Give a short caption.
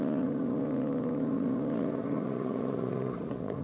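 Toyota Supra's turbocharged straight-six running through a new 4-inch exhaust, recorded at the tailpipe. It holds steady at engine speeds that step up and down a few times.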